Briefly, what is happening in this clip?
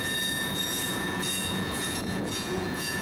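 Freight train of steel hopper cars rolling past: steady rumble and rattle of wheels on the rails.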